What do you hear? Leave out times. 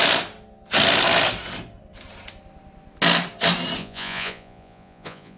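Cordless DeWalt impact gun hammering out the 17 mm brake-caliper bolts.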